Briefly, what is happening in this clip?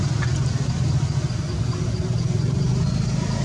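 Steady low mechanical rumble with no break.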